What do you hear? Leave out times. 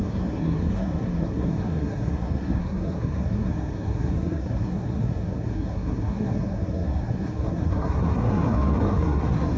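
Cabin noise inside a MOVIA R151 metro train.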